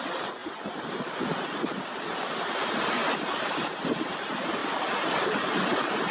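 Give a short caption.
Wind rushing over the microphone.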